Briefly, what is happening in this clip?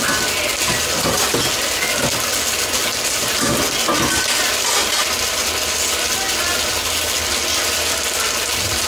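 Gurnard and cuttlefish in tomato sauce simmering in a frying pan, a steady sizzling hiss.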